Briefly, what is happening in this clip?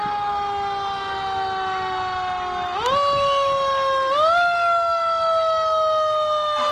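Fire engine sirens wailing as a line of trucks passes, several overlapping: each winds up quickly and falls slowly in pitch.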